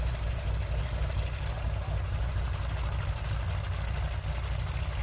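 Douglas DC-6's four Pratt & Whitney R-2800 radial piston engines running at taxi power as the airliner rolls past, a steady deep drone of engines and propellers.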